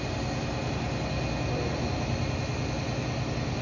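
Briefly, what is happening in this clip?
Fishing boat's inboard engine running steadily with a low hum.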